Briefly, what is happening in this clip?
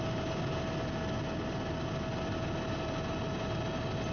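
Helicopter in flight, heard from on board: steady engine and rotor noise with a constant whine over it.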